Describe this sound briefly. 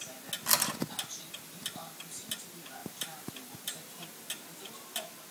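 Old wooden mantel clock, running again after repair, ticking faintly and evenly.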